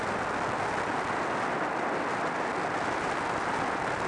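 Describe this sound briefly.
Steady rush of wind and road noise on a helmet-mounted camera, from a motorcycle riding at road speed, with the engine buried under the wind.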